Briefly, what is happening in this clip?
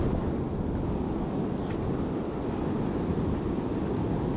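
Surf breaking and washing on the beach with wind buffeting the microphone, a steady loud rumble.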